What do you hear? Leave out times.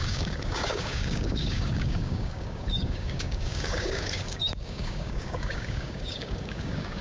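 Wind buffeting the action camera's microphone in a steady low rumble, with water splashing at the surface several times as a hooked fish is reeled in close.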